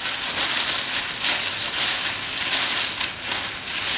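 Thin plastic bag crinkling and rustling in uneven swells as its handles are twisted and tied together.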